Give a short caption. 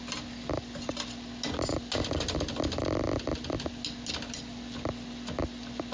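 A black slotted spatula scrapes and knocks against a stainless steel skillet as ground turkey with onion and herbs is stirred. It comes in irregular clattering bursts with short pauses, over a steady low hum.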